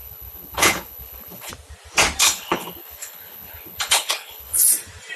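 A series of separate sharp knocks and clicks, about seven in all, the loudest a little past one and a half seconds in and about four and a half seconds in.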